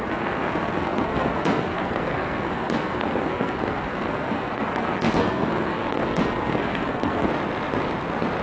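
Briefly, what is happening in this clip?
New Year fireworks and firecrackers going off in many places across a city at once: a dense, unbroken crackle with frequent sharper bangs scattered through it.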